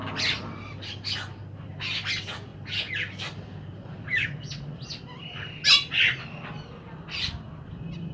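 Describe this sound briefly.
A mixed flock of feeding birds, house crows among them, calling: a dense, continuous run of short, sharp chirps and squawks.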